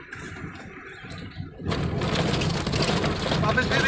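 Cabin noise of a Maruti 800 under way in third gear: small three-cylinder engine and tyre rumble. About two seconds in, the noise turns louder and harsher as the tyres run onto broken, patched road surface.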